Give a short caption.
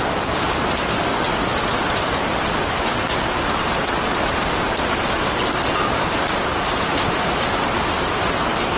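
Steady rain: an unbroken hiss of falling rain with many small droplet ticks scattered through it.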